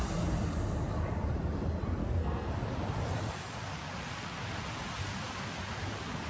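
Simulator ride soundtrack of rushing ocean surf and wind with a heavy low rumble, swelling during a low swoop over the waves and easing off about three seconds in.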